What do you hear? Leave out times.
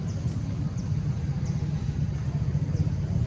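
A steady low rumble like a motor vehicle running nearby, with short high chirps scattered through it.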